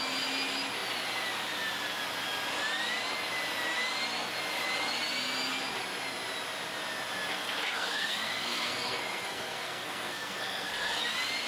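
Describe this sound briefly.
Canister vacuum cleaner running.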